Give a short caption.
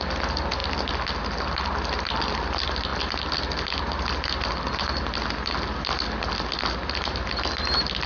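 Rain falling, with many individual drops tapping irregularly and unevenly close by.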